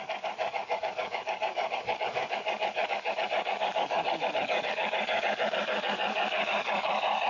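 Garden-scale model steam locomotive chuffing along the track, a rapid even beat of about ten exhaust beats a second that grows louder as the engine approaches.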